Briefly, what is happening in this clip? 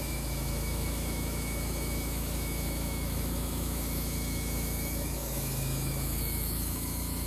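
Engine-driven construction machinery running steadily: a constant low hum under a loud hiss.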